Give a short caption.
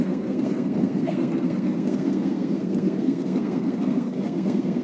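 Steady cabin noise of an Airbus A320-family jet airliner in cruise, the engine and airflow drone heard from a window seat.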